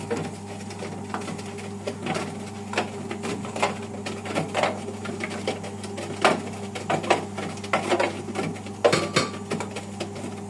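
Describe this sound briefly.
Brandt top-loading washing machine running a wash cycle.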